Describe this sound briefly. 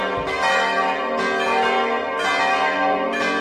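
Several church bells ringing together in a full peal, their strokes overlapping without a break.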